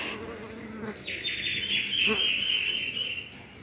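A bird's high, trilling call lasting about two seconds, starting about a second in, with a short high chirp right at the start.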